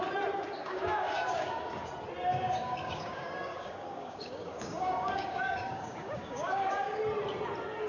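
Basketball being dribbled on a hardwood gym court during live play, mixed with short shouts and voices from players and the crowd.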